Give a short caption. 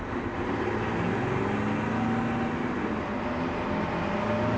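Heavy diesel truck engines running and revving, their pitch rising and falling again and again.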